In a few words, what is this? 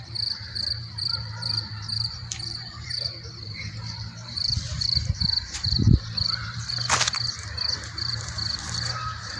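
cricket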